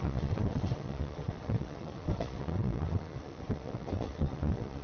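Express train coaches running at speed, heard from inside a coach: a steady rumble of wheels on the track with many irregular sharp clattering knocks.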